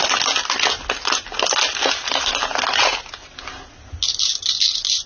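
Thin plastic bag of sequins crinkling as fingers rummage in it to pinch sequins out. The crackling stops about two and a half seconds in, followed by a few short, fainter rustles as the sequins are dropped into the shaker-card frame.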